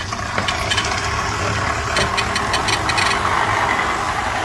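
HO scale model locomotive chassis running along the track, its Walthers Proto GP20 motor driving the Atlas GP40 trucks through universal joints: a steady whir with fast ticking and rattling. The owner suspects dirty wheels and thick lube in the trucks are holding it back.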